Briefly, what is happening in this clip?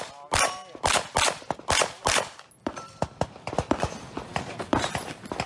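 Competition handgun fired in rapid strings of quick pairs during a practical-shooting stage.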